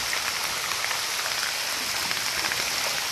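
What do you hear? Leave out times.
Heavy storm rain pouring down: a steady, even hiss sprinkled with small drop ticks.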